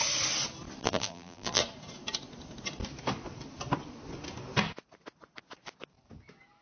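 Kitchen tap water pouring into a metal pot, stopping about half a second in, followed by scattered knocks and clicks of a wall cupboard being opened and a cup taken out, then a few faint ticks.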